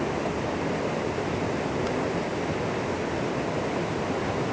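Steady rushing of fast-flowing canal water, an even noise with no breaks.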